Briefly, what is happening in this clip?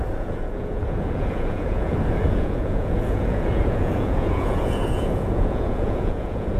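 Steady noise of a vehicle driving along a highway: engine, tyres and wind, dense and low.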